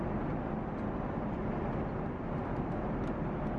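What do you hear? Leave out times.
Steady cabin noise inside a Boeing 777-300ER airliner: an even, unbroken rush of air and engine noise, with a few faint clicks late on.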